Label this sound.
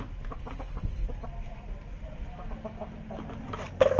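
chicken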